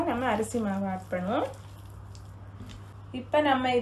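A woman speaking in Tamil, with a pause of about two seconds in the middle that holds only faint background noise.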